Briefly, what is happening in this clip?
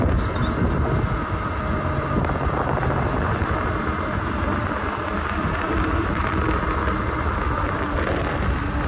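Wind and road noise from riding an electric dirt bike, with a faint steady hum.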